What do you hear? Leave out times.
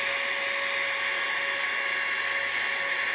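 Handheld electric blower running steadily with a high whine, blowing air to cool a freshly pressed DTF transfer before a cold peel.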